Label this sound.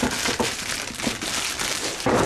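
plastic bag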